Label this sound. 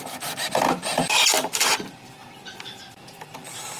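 cordless drill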